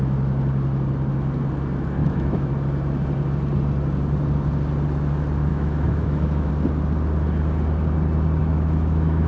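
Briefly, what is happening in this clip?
Vehicle engine drone heard from inside the cabin over steady road and tyre noise on a wet highway. The drone's pitch creeps slowly up.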